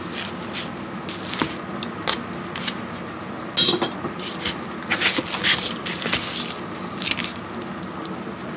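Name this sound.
chopsticks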